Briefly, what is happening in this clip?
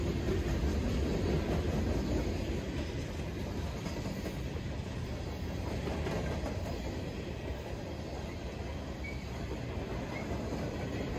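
Cars of a manifest freight train rolling past: a steady rumble of steel wheels on rail with the clickety-clack of wheels over the rail joints.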